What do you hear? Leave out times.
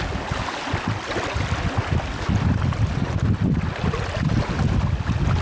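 Wind gusting on the microphone in uneven low buffets, over the wash of small waves lapping on a sandy lake shore.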